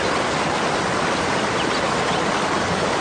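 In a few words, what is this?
background noise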